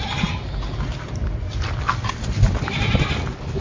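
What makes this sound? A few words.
goat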